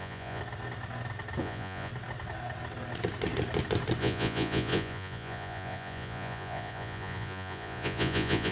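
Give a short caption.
Electric stand mixer running steadily.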